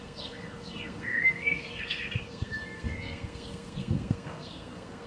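Birds chirping in the background, with a quick run of short gliding notes about a second in and scattered chirps after. A faint steady tone runs underneath.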